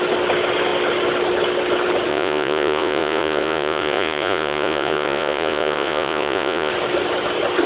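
Aquarium air pump or filter running: a steady hum with the constant fizz of water and rising bubbles.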